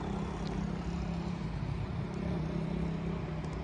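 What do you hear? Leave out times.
Road traffic.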